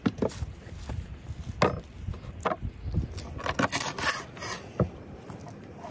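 Kitchen knife cutting a raw cow tail into pieces on a wooden cutting board: a few irregular sharp knocks as the blade goes through and strikes the board.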